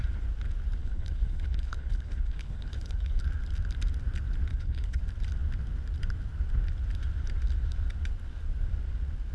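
Steady low wind rumble on the microphone, with many small scattered clicks and rustles as a hand-wound ice-fishing reel is turned to bring up the line and a perch is handled.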